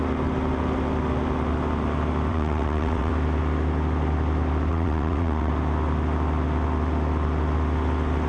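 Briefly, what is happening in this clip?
Paramotor engine and propeller running at a steady throttle in flight, heard from the pilot's seat as a constant drone with no change in pitch.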